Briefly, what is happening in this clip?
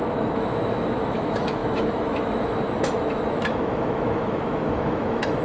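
Steady machinery noise with scattered light clicks at irregular times.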